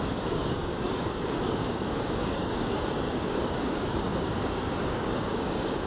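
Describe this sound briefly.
Large waterfall at high rainy-season flow, water pouring into a churning pool: a steady, unbroken rush.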